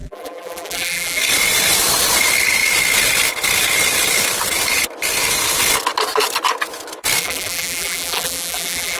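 Plastic-bristled scrub brush scrubbing the rough, weathered oak staves of an old whiskey barrel, knocking loose flaky debris off the surface. It is a scratchy scrubbing that starts about half a second in and goes in long stretches, with a couple of short pauses and a few light knocks in the longer pause.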